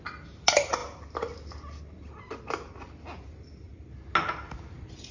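Metal kitchenware being handled: a few separate light clinks and knocks of a metal cooking pot and a small steel plate of whole spices on a stovetop, the loudest just under a second in.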